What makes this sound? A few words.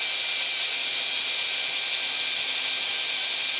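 cordless drill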